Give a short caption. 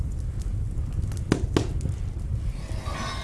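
Wood fire crackling in a hearth: scattered sharp pops over a low steady rumble.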